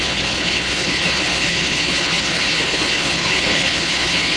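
Heisler geared steam locomotive standing at rest, giving off a steady, even hiss of steam over a low hum.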